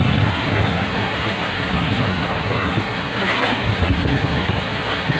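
Steady wind noise, with the wind buffeting the phone's microphone.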